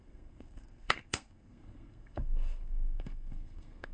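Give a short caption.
Plastic Heinz squeeze bottles of ketchup and mustard being handled and squeezed, with a series of sharp clicks from the flip caps and the bottles being set down.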